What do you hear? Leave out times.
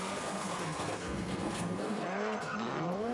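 Ford Fiesta rally car engine revving hard and rapidly up and down, with tyres squealing and skidding as the car drifts.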